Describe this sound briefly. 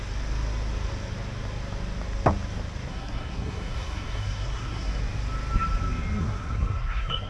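Street ambience: a steady low rumble.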